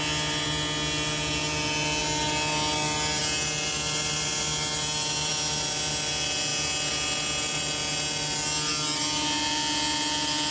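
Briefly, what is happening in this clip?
Truck-mounted pneumatic blower running steadily, pushing air through a frac-sand trailer's piping.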